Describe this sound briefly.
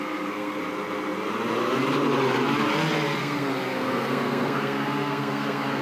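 RCTimer S800 hexacopter's six 350 kV brushless motors with 15-inch carbon-fibre props, already spinning.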